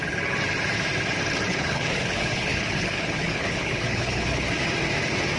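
Toshiba TOSCON air compressor running steadily, its electric motor and pump charging the tank, with an even hum and a faint high whine.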